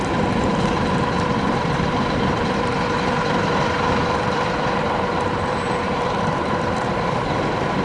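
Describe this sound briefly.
Steady mechanical drone from a large ro-ro passenger ferry's engines and machinery carrying across the water, with a constant two-note hum and an even level throughout.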